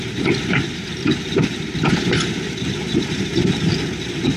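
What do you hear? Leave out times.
Hythe Pier Railway's small electric train running along the pier track.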